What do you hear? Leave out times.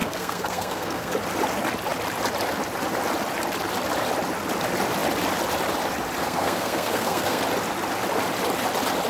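Small waves lapping and splashing against the rocks at the water's edge: a steady watery wash with many small splashes.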